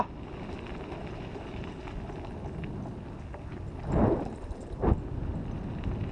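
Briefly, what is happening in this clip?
Dog scooter rolling fast over a dirt trail behind a running two-dog team: a steady rumble of wheels on dirt with wind on the microphone.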